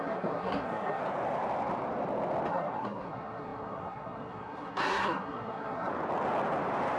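Road traffic passing close by, swelling and fading, with one short car horn toot a little over four and a half seconds in.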